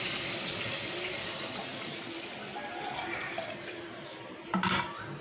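Tamarind water, made with rice-washing water, poured in a steady stream into a clay pot of fried masala. The pouring fades as the stream thins. A single sharp knock comes about four and a half seconds in.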